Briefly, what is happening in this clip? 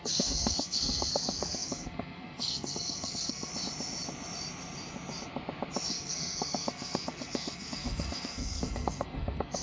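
Stockholm metro CX train running between stations, heard on board.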